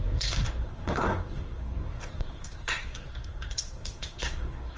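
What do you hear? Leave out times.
Scattered sharp clicks and snaps of hard plastic as a factory car-door tweeter is pried out of its molded plastic bracket with a screwdriver and the bracket is clipped with cutting pliers.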